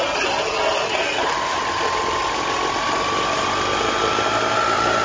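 CRUIFU cordless battery pressure washer running: its small electric pump motor gives a steady whine under the hiss of the water jet hitting the siding. The whine grows stronger about one and a half seconds in and creeps slightly higher in pitch.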